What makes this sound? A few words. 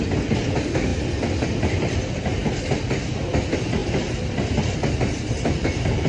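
freight train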